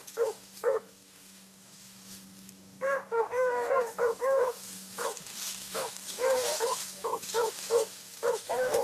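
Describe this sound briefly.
Beagle hounds giving tongue while running a rabbit's track.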